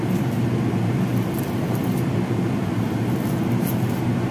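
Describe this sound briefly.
A silicone spatula mashing and stirring pumpkin and minced meat in a ceramic bowl, over a steady low background hum.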